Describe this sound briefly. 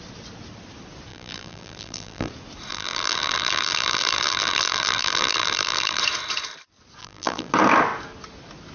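Small plastic and metal toy parts being handled, with scattered clicks and rattles.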